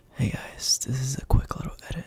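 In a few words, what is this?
whispering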